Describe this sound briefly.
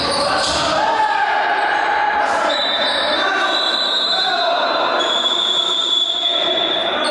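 Indoor basketball game in an echoing gym: a basketball bouncing on the court and players calling out, with short high-pitched tones over the noise.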